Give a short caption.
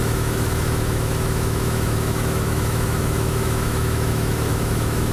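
Cessna 172's piston engine and propeller droning steadily at cruise power, heard from inside the cabin, with a steady low hum and rushing air noise.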